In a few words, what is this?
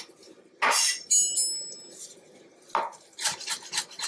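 knife chopping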